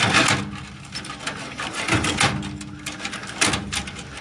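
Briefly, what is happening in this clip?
Wire connectors being pulled off a furnace control board.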